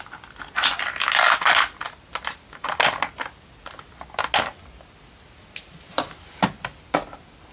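Small plastic Playmobil toy pieces being handled: scattered clicks and knocks of hard plastic, with a cluster of rustling and clattering about a second in and single sharp clicks later on.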